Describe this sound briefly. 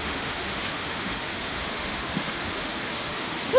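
Steady rushing hiss of a waterfall.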